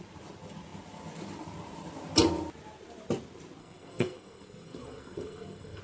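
Light clicks and taps from soldering work on a perforated circuit board, the iron and fingers knocking against the board and component leads: four short sharp ticks, the loudest about two seconds in, then roughly one a second after it.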